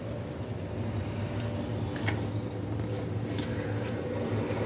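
Light handling sounds of a small paper bow and a wooden clothespin: scattered faint clicks and rustles at irregular moments, over a steady low hum.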